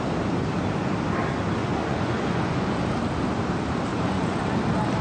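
Steady low ambient rumble with no distinct calls or other events.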